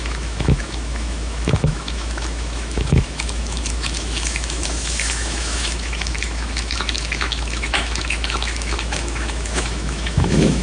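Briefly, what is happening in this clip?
Two cats eating wet food from stainless steel bowls: faint, irregular chewing and licking clicks.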